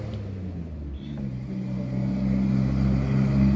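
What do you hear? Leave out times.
A motor vehicle's engine running steadily.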